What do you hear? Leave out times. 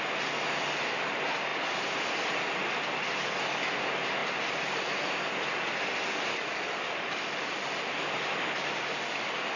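Automatic cap coating and printing machine running at about 45 caps a minute, a steady mechanical clatter.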